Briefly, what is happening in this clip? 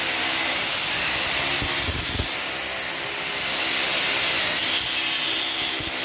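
Angle grinder with a thin cut-off disc cutting through steel rebar: a harsh, continuous grinding hiss while the disc is in the bar.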